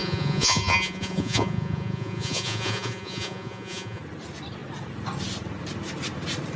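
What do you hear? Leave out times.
Metal parts and tools clinking and knocking during work on a truck differential.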